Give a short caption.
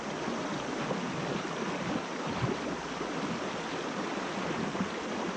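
Fast river current rushing steadily, white water breaking around a wader's legs.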